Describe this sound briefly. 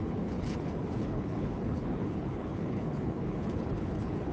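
Steady cabin noise of a jet airliner on final approach, heard from a window seat: engine and airflow noise with the flaps extended. A few faint ticks sound over it.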